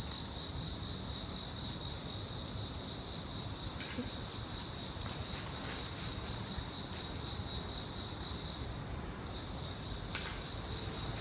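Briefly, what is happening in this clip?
Night insects singing in a steady, unbroken high-pitched chorus.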